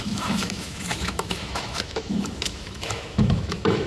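Light, scattered clicks and taps of a small paint roller working resin into fibreglass mat, with two louder knocks near the end as the roller is brought to the plastic resin bucket.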